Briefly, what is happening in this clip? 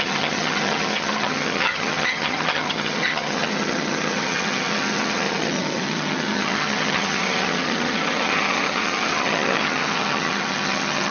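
The two-cylinder Detroit Diesel 2-71 two-stroke engine of an Allis-Chalmers HD-5 crawler loader running steadily, its pitch dipping and recovering several times as the machine works.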